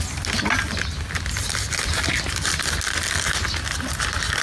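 Plastic bag of rice flour crinkling and rustling as it is opened and handled over a bowl, in irregular crackles.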